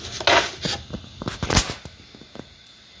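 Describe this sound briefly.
Cardboard box being opened and its contents handled: irregular bursts of rustling and scraping cardboard and packaging, with a few sharp knocks of hard plastic parts.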